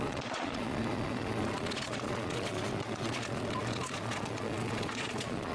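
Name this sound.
log splitter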